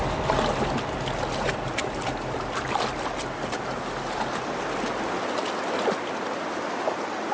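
Shallow salmon creek water running and splashing, with many small splashes throughout.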